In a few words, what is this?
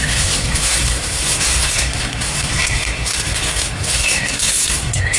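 plastic bag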